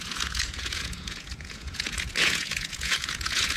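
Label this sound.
food wrapper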